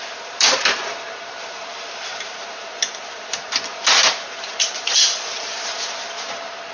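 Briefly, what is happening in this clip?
Scattered sharp metallic clicks and clacks as steel pedal parts and locking pliers are handled and the pliers are snapped open.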